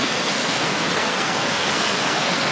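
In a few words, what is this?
river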